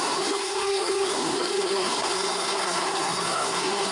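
Mini metal lathe running, its chuck spinning as the tool cuts a small brass part: a steady motor whine over scraping cutting noise, loudest for the first half second.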